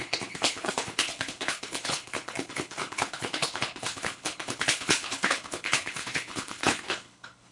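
A tarot deck being shuffled by hand: a fast, dense run of papery card clicks that stops about six and a half seconds in. Two single card clicks follow near the end.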